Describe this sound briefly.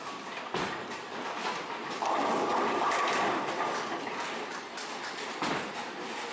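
Bowling ball rolling down the lane with a low rumble.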